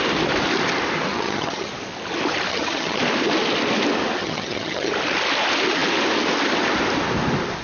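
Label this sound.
water splashing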